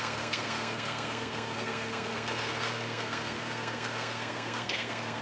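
Side-by-side UTV engine running steadily as the vehicle drives along a dirt road, a constant low hum with road and tyre noise and a few light rattles.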